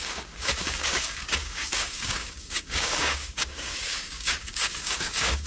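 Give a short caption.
Boots crunching and stamping in packed snow in an irregular run of short strokes.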